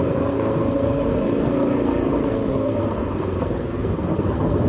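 Honda XR650L motorcycle's single-cylinder four-stroke engine running steadily under way.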